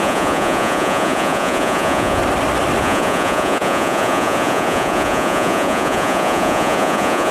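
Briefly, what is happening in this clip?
Shallow river rushing over rocks in rapids, a steady wash of water noise.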